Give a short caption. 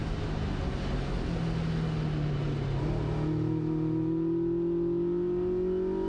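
Vauxhall Firenza special saloon race car's engine at racing revs, heard from inside the cabin: the pitch climbs under acceleration.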